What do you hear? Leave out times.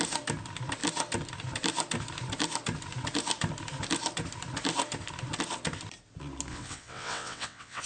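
Pfaff 1245 industrial compound-feed walking-foot sewing machine: its motor hums.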